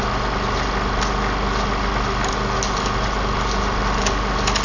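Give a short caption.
A steady hum with a few faint clicks scattered through it.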